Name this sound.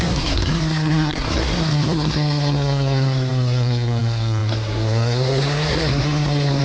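motorcycle engine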